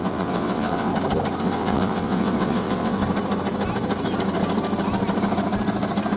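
A steady mechanical hum like an engine or motor running without a break, with faint voices beneath it.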